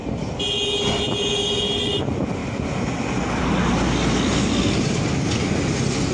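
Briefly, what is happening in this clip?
Steady road-traffic rumble with vehicle horns.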